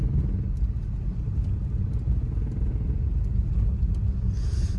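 Steady low rumble inside a moving car, with wind buffeting the microphone.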